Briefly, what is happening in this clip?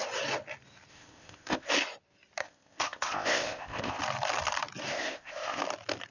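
A bar of dry mud crumbling and crunching in the hands, with dry crumbs and dirt falling into a plastic tub. Later, hands squeeze and sift the loose dry dirt, giving irregular crackles and crunches.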